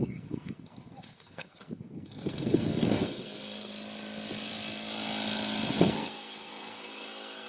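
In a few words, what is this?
model aircraft engine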